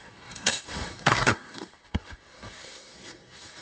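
Handling noises: rustling and knocking of things being moved about, with two louder noisy bursts in the first second and a half and a sharp click about two seconds in.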